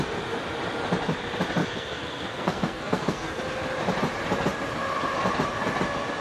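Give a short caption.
JR East E231 series 800-number electric multiple unit pulling into a station, its wheels clicking in a steady rhythm over rail joints.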